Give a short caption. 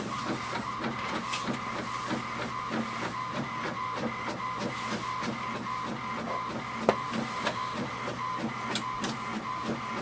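HP Envy 5034 inkjet printer starting a print job.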